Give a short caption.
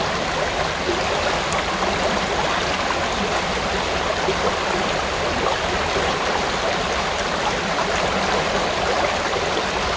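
Shallow forest stream flowing over stones, a steady rush of running water.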